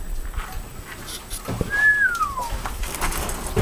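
A single high whistled animal call about two seconds in: it holds briefly, then slides down in pitch.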